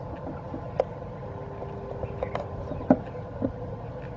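Steady hum of a diesel locomotive engine, with about half a dozen sharp, irregular clicks and knocks over it.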